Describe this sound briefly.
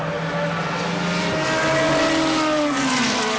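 A vintage race car's engine is heard at speed as it passes the trackside fence, loud.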